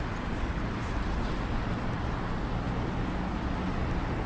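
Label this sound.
bus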